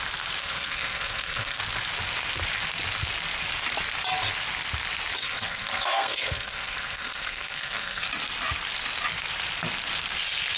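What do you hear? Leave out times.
Bacon sizzling in a cast-iron skillet on a small wood stove.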